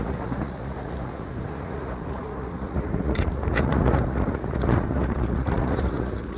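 Wind buffeting the microphone, a low rumble that swells and eases, with a few sharp clicks from handling about halfway through.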